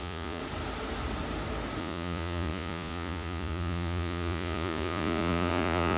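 Steady mechanical background noise like a fan or air conditioner, with a low hum, growing slightly louder near the end as faint pitched tones come in.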